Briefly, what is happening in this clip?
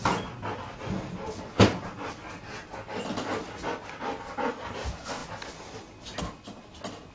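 A dog panting and moving about a small pen, with scattered knocks and bumps.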